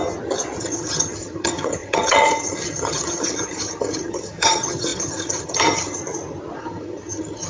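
Steel spoon stirring a ghee-and-spice paste in a small glass bowl, scraping and tapping against the glass, with a few sharper clinks; the loudest, about two seconds in, leaves the glass ringing briefly.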